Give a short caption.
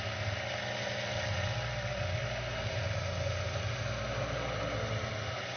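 Handheld stick blender running steadily with its head down in liquid soap batter of melted fats and lye solution, mixing it toward saponification.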